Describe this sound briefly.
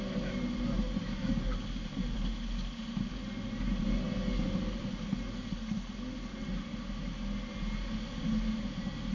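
4x4 engine running at low revs while crawling over a rough dirt track, heard from the hood as a steady low rumble, with an occasional knock from the suspension or body over the ruts.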